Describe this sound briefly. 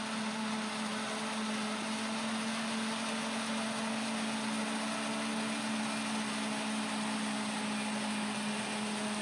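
Claas Jaguar 970 self-propelled forage harvester chopping maize, its engine and chopper making a steady drone, with the John Deere tractor hauling the silage trailer running alongside.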